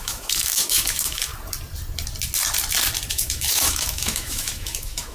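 Foil wrapper of a 2012 Panini Prestige football card pack crinkling and tearing as it is opened by hand, in a run of sharp, irregular crackles.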